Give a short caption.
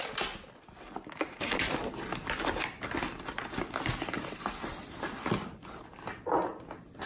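Cardboard fried-chicken boxes being opened and handled: card flaps rustling and scraping, with scattered clicks and taps on the tabletop.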